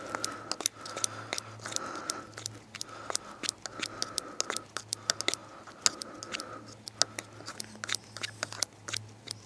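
Angler handling bait and tackle at his seat box: a rapid, irregular run of sharp clicks and snips. A faint steady high tone sounds underneath until about six and a half seconds in.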